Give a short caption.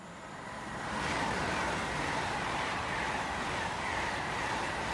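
Great Western Railway Hitachi Intercity Express Train running through the station at speed.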